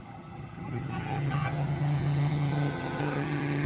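SUV engines revving up about a second in and held steady under heavy load, straining against a tow rope in a tug of war, with faint voices.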